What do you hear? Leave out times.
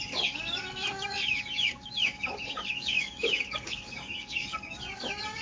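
Young chickens clucking in a coop.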